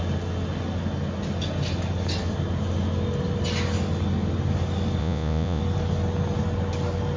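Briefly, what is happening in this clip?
A steady low rumble.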